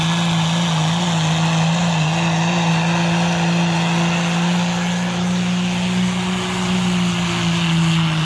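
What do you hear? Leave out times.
12-valve Cummins diesel pickup at full throttle pulling a weight sled, with a high turbo whistle above the engine.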